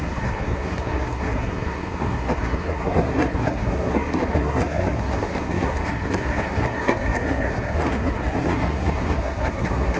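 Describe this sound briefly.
Meitetsu 2200 series electric train running at speed, heard from inside the driver's cab: a steady rumble of wheels on rail with some clickety-clack, and faint whining tones that drift in pitch.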